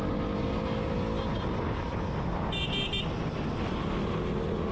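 Motorcycle running along a road with heavy wind noise on the microphone. A high-pitched horn gives a few quick toots about three seconds in.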